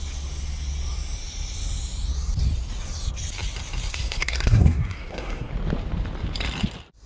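Aerosol spray paint can hissing as paint is sprayed in long and short strokes, over a steady low rumble. A louder low thump comes about four and a half seconds in.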